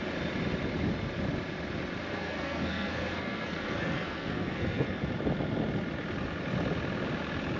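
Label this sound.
excavator engine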